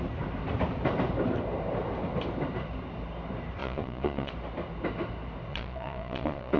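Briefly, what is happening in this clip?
Train running along the line, heard from inside the passenger car: a steady low rumble with irregular clacks of the wheels over the rails.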